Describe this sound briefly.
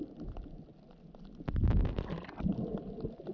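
Muffled underwater sound picked up through a camera's waterproof housing.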